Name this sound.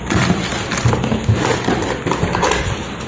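plastic packaging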